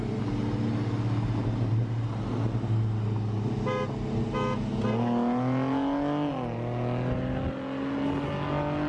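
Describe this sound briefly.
Two cars' engines run side by side at a steady cruise.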